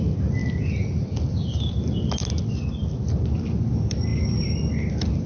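Outdoor ambience: a steady low rumble with scattered short bird chirps and one sharp click about two seconds in.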